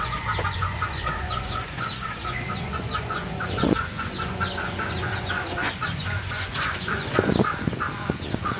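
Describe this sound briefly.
Chickens calling.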